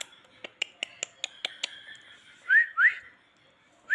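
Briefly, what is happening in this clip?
Alexandrine parakeet whistling: two pairs of short, quickly rising whistles.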